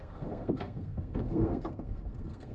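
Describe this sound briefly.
Steady low rumble of wind and sea noise aboard a boat offshore.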